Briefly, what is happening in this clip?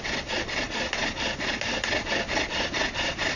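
Bow drill in use: a hazel spindle spun back and forth by a bow in a spruce hearthboard, making a rapid, even rubbing rasp with each stroke.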